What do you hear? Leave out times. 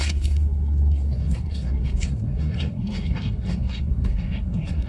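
Close-up chewing and biting of a double cheeseburger, with many quick wet mouth clicks and some crunching throughout, over a steady low rumble.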